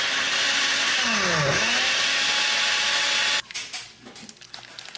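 Countertop blender running, pureeing soaked guajillo chiles. Its motor pitch dips and comes back up about one and a half seconds in, and it cuts off suddenly after about three and a half seconds. Light clicks and knocks follow as the puree is poured into a mesh strainer.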